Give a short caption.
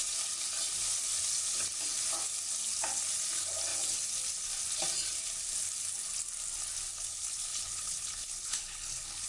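Sliced carrots, capsicum, cashews and raisins sizzling in hot oil in a pressure cooker while a spoon stirs them, with scattered scrapes and clicks of the spoon against the pan.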